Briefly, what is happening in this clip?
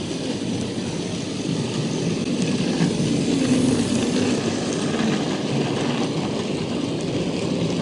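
OO gauge model goods train running past close by.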